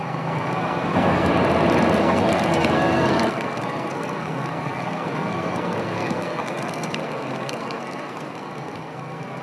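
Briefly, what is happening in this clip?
Refuse truck running.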